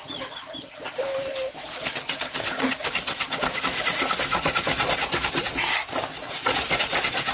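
Wooden stick pounding lumps of charcoal against a wooden plank in rapid, steady taps, crushing it to powder. A short bird call sounds about a second in.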